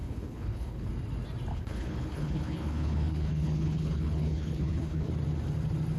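Oil sizzling in a large deep-frying wok, joined about two and a half seconds in by a vehicle engine's steady low hum that holds to the end and is louder than the frying.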